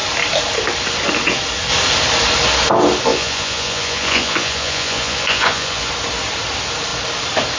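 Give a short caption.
Browned ground lamb sizzling steadily in a stainless skillet over a low gas flame, with scattered light clicks and knocks as dried thyme is shaken in from a spice jar.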